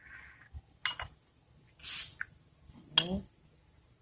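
A metal spoon clinking twice against a bowl, once about a second in and again near the end, as it scoops soft agar-agar pudding in syrup.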